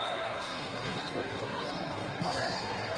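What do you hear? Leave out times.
Volleyball match sounds in a large gym: the ball being bounced and hit, with players and spectators calling out. Everything echoes in the hall, and there are a few brief high-pitched squeaks.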